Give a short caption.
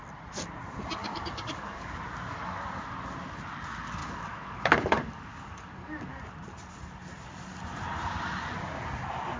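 Goats bleating a few times in short high calls.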